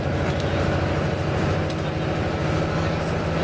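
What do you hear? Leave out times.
Running noise heard inside a moving train carriage.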